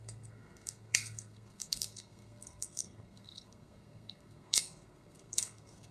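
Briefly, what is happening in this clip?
Dry roasted cocoa bean shells cracking and crinkling between fingertips as they are peeled off by hand: scattered short crackles.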